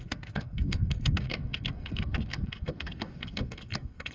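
Fast, uneven metallic clicking and rattling from a hydraulic bottle jack being worked with its steel handle.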